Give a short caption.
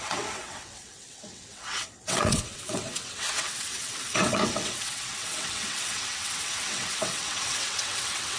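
A crepe being turned over with a spatula in a nonstick frying pan: light scraping.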